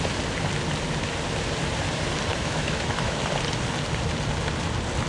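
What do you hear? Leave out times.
Wind rushing over the microphone above a steady low machinery hum.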